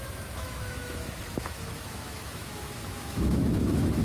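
Steady rain with an outdoor tornado warning siren whose tone is slowly falling in pitch as it winds down. A single sharp click comes about one and a half seconds in, then a rumble of thunder breaks in suddenly after about three seconds and is the loudest sound.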